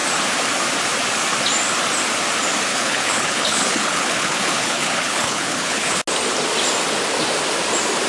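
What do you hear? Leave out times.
Steady rushing of a stream flowing over rocks.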